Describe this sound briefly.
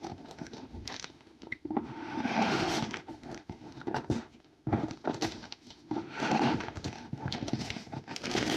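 Thin plastic shipping wrap around a cardboard box crinkling and tearing as hands pull it open, in irregular bursts with short pauses between them.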